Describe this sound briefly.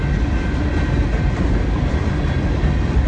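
A freight train's open-top hopper cars rolling past at close range: a steady, loud rumble of steel wheels on rail with a thin steady whine over it.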